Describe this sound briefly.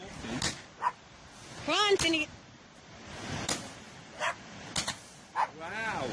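Fireworks going off.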